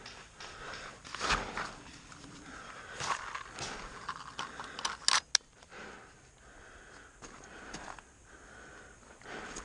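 A player shuffling and shifting gear behind a bunker, with irregular rustling and footfalls. Two sharp pops come close together about halfway through.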